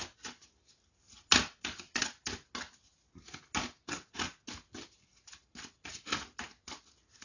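A deck of oracle cards being shuffled by hand: a quick run of card clicks, about four a second, the loudest a little under one and a half seconds in.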